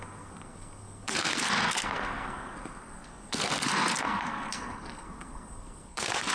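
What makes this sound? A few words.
rifle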